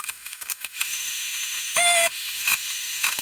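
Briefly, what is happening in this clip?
Vacuum desoldering gun sucking solder from the pins of a Schottky diode on a circuit board.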